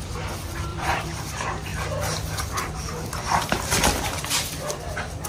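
Newfoundland and Cavalier King Charles spaniel play-fighting over a toy, with faint, short dog sounds coming again and again. A louder brief scuffle comes about four seconds in.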